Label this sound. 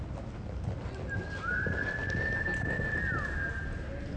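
horse hooves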